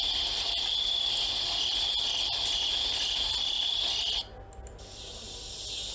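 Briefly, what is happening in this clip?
High-pitched insect chirring in two long stretches.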